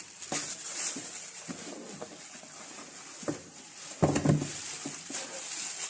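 Plastic wrapping crinkling and a cardboard box scraping as a boxed air pump is lifted out of its packaging, with a louder dull bump a little over four seconds in.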